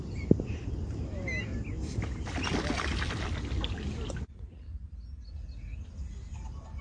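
Low, steady wind rumble on the microphone with two sharp knocks near the start and a few high peeps from waterbird chicks. From about one and a half seconds in, a couple of seconds of splashing as the chicks paddle off into the water, then the sound cuts abruptly to a quieter background.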